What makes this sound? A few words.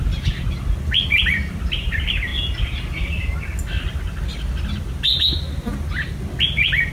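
bulbul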